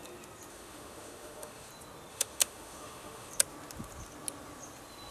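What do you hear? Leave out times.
Kitchen scissors scraping scales off a whole walleye over a stainless-steel basin of water: irregular sharp clicks and scrapes.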